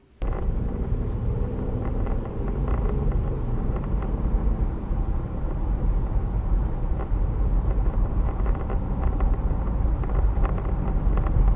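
Inside a moving car's cabin, a steady low rumble of engine and road noise that starts suddenly about half a second in, with a few faint light clicks.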